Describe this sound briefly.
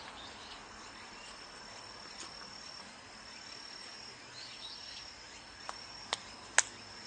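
Outdoor ambience: a steady, high-pitched insect trill over faint background noise.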